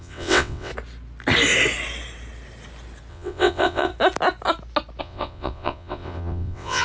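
Domestic cats vocalising: a grey cat gives a rapid run of short chirps, about six a second, then a tabby cat lets out a long, drawn-out meow that slowly falls in pitch. A sharp noisy burst comes about one and a half seconds in.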